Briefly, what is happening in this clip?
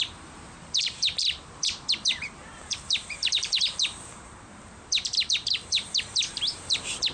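Bar-winged prinia (ciblek) calling.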